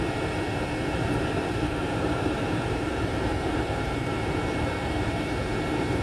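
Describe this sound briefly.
Jet airliner in flight, heard from inside the passenger cabin: a steady rush of engine and air noise with a few high steady whining tones over it.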